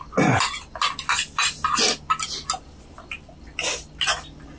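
Chopsticks and spoons clicking and clinking against bowls and the cooking pan during a meal: many short, irregular ticks, with a heavier knock about half a second in.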